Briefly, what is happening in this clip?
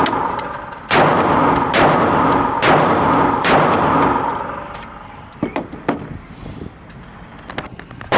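Glock 19 Gen 4 9mm pistol fired in a string.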